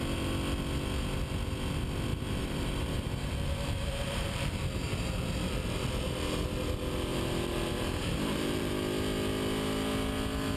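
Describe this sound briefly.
Vintage motorcycle engine heard from the rider's seat, running at road speed with steady wind noise on the microphone.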